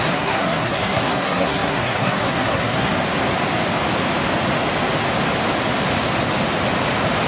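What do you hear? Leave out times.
Rain-swollen waterfall in flood: a steady, dense roar of rushing, falling water.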